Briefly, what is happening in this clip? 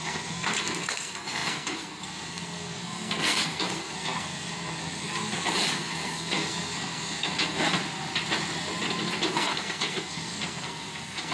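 John Deere hydraulic excavator demolishing a wood-frame building.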